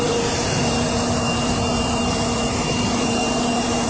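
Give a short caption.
Corded circular saw with a diamond blade grinding through asphalt in a long, steady cut, its motor whine running over a continuous machine drone.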